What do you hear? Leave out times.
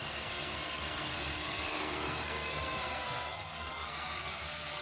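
Align T-Rex 500 electric RC helicopter flying: the whine of its brushless motor and gears over the rotor blades. The whine rises and falls in pitch as it manoeuvres.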